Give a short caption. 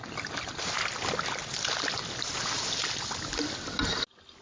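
Footsteps wading and pushing through shallow water and dense vegetation.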